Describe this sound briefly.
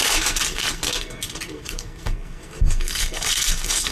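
Foil-wrapped Panini Prizm basketball card packs being torn open by hand: a run of crinkles and crackles.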